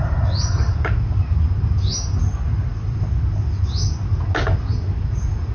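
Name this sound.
rooster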